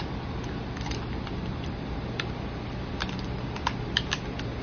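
Light, scattered clicks and taps of small plastic pieces being handled: a toy doll's plastic stand being fiddled with in the hands. The clicks come more often in the second half.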